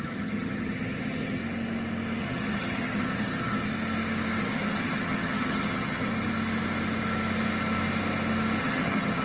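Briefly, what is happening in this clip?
Massey Ferguson 6480 tractor's six-cylinder diesel engine running steadily under load while pulling a plough, growing steadily louder as the tractor draws near.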